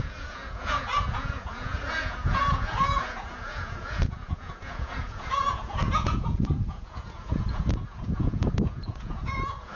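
A flock of chickens and ducks calling: repeated clucks and honking quacks, over irregular low rumbles.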